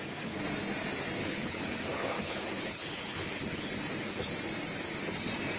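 Automatic screen printing machine for cylindrical bottles running: a steady mechanical noise with a constant high hiss.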